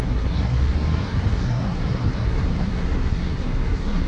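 Wind buffeting the microphone at an open car window: a steady low rumble.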